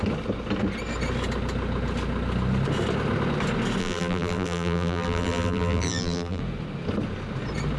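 1985 Mazda T3500 truck's engine pulling away, heard from inside the cab. A few clunks of the controls come in the first second, then the engine note builds. Just before seven seconds in the engine note dips, a sharp clunk sounds as it shifts gear, and then it pulls again.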